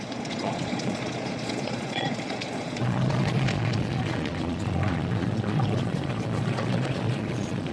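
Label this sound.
draining pasta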